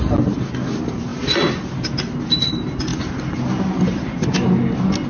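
Metal clicks and taps from the e-bike's handlebar stem and front fork being worked by hand to line the bars up straight: one sharp clack, a second click with a brief metallic ring about a second later, then a few light ticks.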